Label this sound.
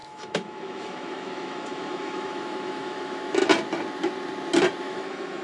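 induction cooktop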